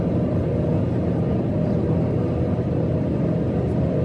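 Steady road and engine noise inside a moving car's cabin, a low, even rumble.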